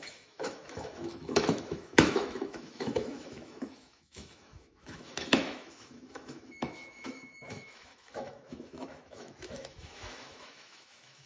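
Cardboard box being opened and its contents handled: flaps knocking and rustling, with the sharpest knocks about two and five and a half seconds in, then quieter rummaging.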